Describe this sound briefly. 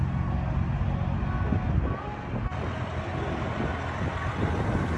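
Freightliner Columbia semi-truck's diesel engine running as the truck drives slowly closer, a steady low rumble.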